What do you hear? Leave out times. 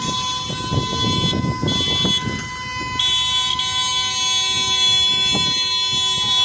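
Many taxi horns hooting at once from a passing convoy of minibus taxis and cars, several held tones overlapping over engine rumble.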